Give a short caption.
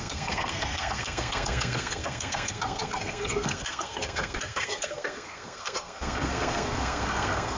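A shop press forcing a white plastic bearing housing onto the shaft of a cylinder mower reel: a run of quick, irregular clicks and creaks.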